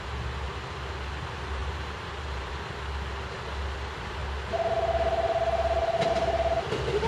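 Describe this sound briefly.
JR Kyushu 811-series electric train approaching and running past, its wheels clattering sharply over rail joints and points, with a motor whine that falls in pitch.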